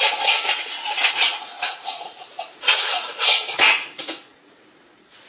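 Metal cookware clinking and knocking on a gas stove: a quick, irregular run of sharp knocks for about four seconds, with one heavier knock near the end.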